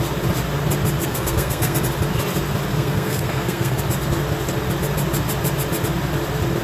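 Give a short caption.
Graphite pencil scratching across sketchbook paper in quick, short hatching strokes that come in clusters, over a steady low hum.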